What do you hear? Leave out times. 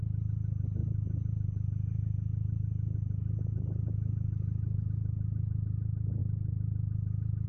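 Vauxhall Astra G engine idling steadily, with a constant low exhaust hum, running on its newly fitted front flexi pipe and centre silencer.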